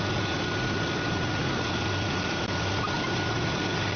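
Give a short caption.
Kubota Harvest King rice combine harvester running under load while it cuts paddy: a loud, steady engine and threshing-machinery noise heard close up from aboard the machine.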